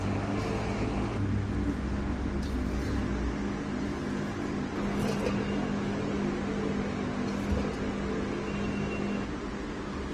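Steady machine hum with a low drone and a few faint ticks.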